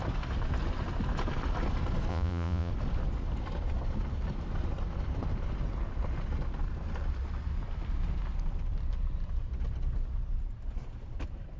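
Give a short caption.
Low, steady rumble of a pickup truck heard from inside the cab.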